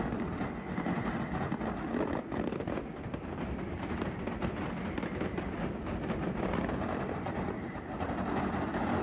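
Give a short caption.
Mascletà.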